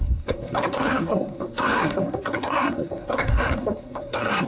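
Brother sewing machine stitching quilt binding in about five short runs with brief stops between them, as the quilt is eased slowly around a corner. There are a couple of low bumps, one at the start and one about three and a half seconds in.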